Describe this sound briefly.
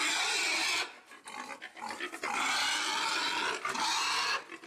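A group of pigs squealing loudly and continuously, many high, wavering calls overlapping with hardly a pause.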